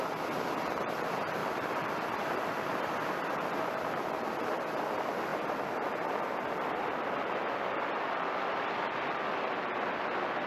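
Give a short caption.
Wind rushing over the on-board camera microphone of an FPV Raptor radio-control plane in flight, with the fainter whine of its electric motor and propeller shifting in pitch as the throttle changes.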